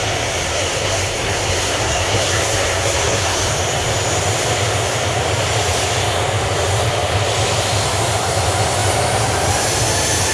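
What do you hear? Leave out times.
Boeing 737-800's CFM56-7B turbofans running at taxi power with a steady whine.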